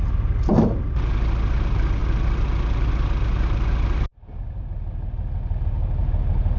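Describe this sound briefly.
Vehicle engines running steadily: a pickup truck and a backhoe lifting rusty steel pipe off a flatbed trailer.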